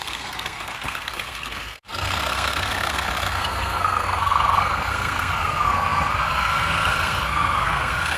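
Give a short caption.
Small electric motor and plastic gears of a toy truck whining, the pitch wavering up and down as it drives.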